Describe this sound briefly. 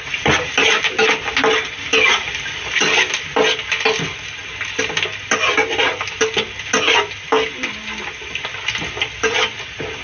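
A spatula stirring peanuts, chopped onion and curry leaves frying in oil in a non-stick kadai.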